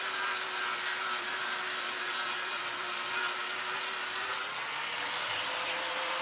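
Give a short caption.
Angle grinder running, its motor whining steadily.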